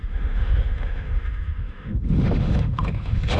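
Wind rumbling on the microphone, then from about halfway in, water splashing from a hooked brown trout fighting near the surface close to shore.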